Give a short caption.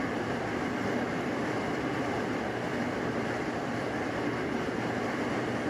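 A steady, even rushing noise with no clear pitch or rhythm, like air moving from a fan or blower.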